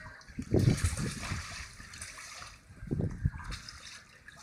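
Pool water sloshing and splashing against an inflatable water-walking ball as the child inside rolls it along, in two louder surges with dull thumps.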